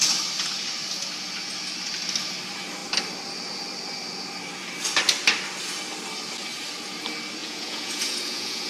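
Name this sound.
machine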